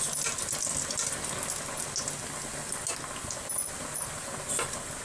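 Besan bhallas frying in hot oil in a karahi, a steady sizzle, with several sharp clicks and scrapes of metal tongs and a wire skimmer against the pan as the fritters are lifted out of the oil.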